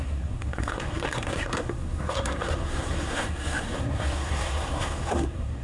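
Clear plastic packaging tray being handled, giving scattered light clicks and crinkles as the plastic flexes and shifts.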